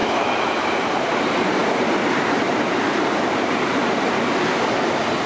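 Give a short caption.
Electric commuter train running past close along the platform track.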